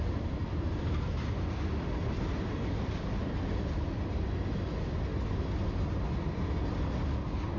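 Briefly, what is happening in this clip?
Freight train of tank cars rolling past at close range: a steady rumble of steel wheels on the rails that holds an even level throughout.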